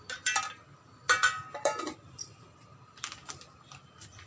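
Ice cubes tipped from a stainless steel bowl into a steel mixer-grinder jar of blanched spinach, clinking against the metal. There is a burst of sharp clinks in the first two seconds, then a few fainter ones.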